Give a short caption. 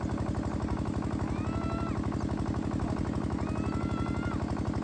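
A small engine running steadily at constant speed, with a rapid, even chugging.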